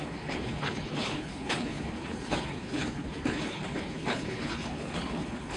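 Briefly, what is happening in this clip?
Freight train passing close by: a steady rumble of steel wheels with rapid, irregular clacks as the wagons roll over the rail joints.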